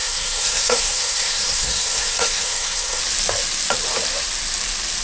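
Sliced onions sizzling in oil and butter in a frying pan, a steady high hiss, while a wooden spoon stirs them, scraping the pan about five times.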